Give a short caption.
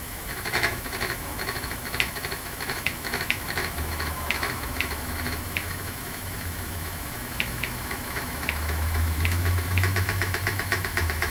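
Reed-switch pulse motor running.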